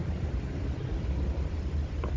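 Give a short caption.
City street traffic noise: a steady low engine rumble from buses and cars.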